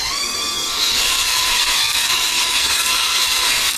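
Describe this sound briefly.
Cordless drill spinning a 320-grit silicon carbide flex ball hone in a cylinder bore of a Honda GL650 engine block, laying a fresh bore surface for new piston rings. A few clicks and knocks of handling come first.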